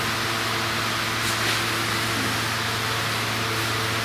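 Steady background hiss with a constant low hum, unchanging throughout: room tone with no voice.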